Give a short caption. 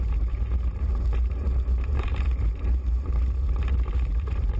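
Loud, steady wind rumble on the camera microphone of a moving mountain bike, with frequent rattles and knocks from the bike and camera jolting over a rocky dirt trail.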